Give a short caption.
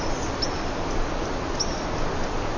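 Wilderness ambience.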